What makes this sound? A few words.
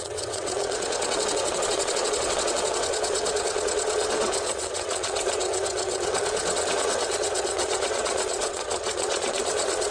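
sewing machine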